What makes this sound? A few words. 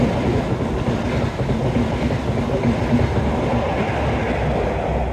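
train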